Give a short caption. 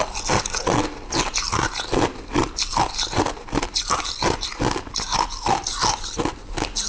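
Clear ice cubes being bitten and chewed: a dense, unbroken series of sharp crunches and cracks.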